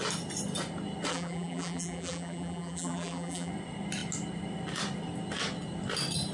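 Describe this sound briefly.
Metal spoon and fork clinking and scraping on a plate while eating, with chewing, over a steady low hum.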